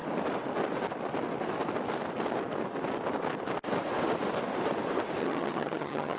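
Wind rushing in at the window of a moving passenger train and buffeting the microphone, over the train's running noise. It is a steady rush, cut off for a moment about three and a half seconds in.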